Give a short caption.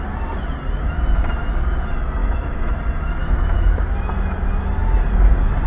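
Jeep Wrangler JK engine running at low revs as it crawls up a rutted dirt trail, a deep rumble heard from inside the vehicle.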